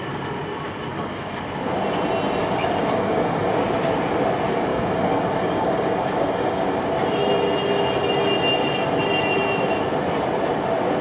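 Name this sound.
lathe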